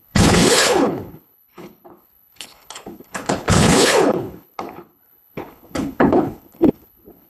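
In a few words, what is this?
air wrench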